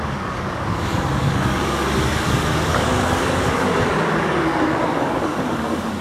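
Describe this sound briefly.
Cars driving past on the road, one after another.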